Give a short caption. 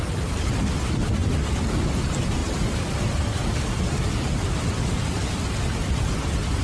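Steady rain falling.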